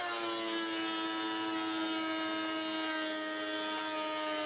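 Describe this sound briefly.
DeWalt benchtop thickness planer running and planing a board.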